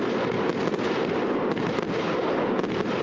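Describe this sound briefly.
Professional fireworks display: a dense, unbroken barrage of rapid bangs and crackle from aerial shells and rising comets, with no pause between them.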